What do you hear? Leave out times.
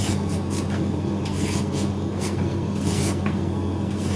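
Irregular short rubbing and rustling strokes of hands working food at a kitchen counter, made over a steady low hum.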